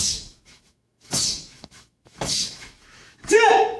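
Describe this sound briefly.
A martial artist performing the Won-hyo kata.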